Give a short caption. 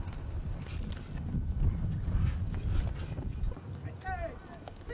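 Wind gusting on the microphone, swelling and fading.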